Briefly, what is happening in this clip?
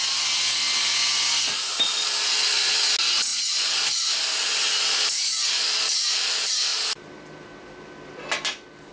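Angle grinder cutting through steel angle iron.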